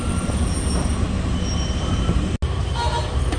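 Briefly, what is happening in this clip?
KiHa 40 diesel railcar heard from inside the cabin as it rolls slowly into a station: steady engine and running rumble with thin high squeals from the wheels coming and going as it brakes to a stop.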